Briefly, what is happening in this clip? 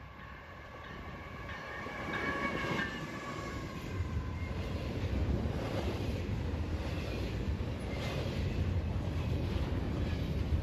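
A CN freight train approaches and passes.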